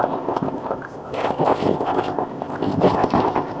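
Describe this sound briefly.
Riding noise from a HAOQI Cheetah full-suspension e-bike on a dirt mountain-bike trail: tyres crunching over the ground with clicks and rattles, coming in uneven surges.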